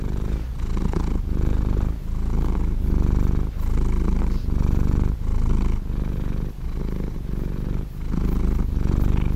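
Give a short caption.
A domestic cat purring close to the microphone, a low rumble that swells and fades in an even rhythm with each breath in and out.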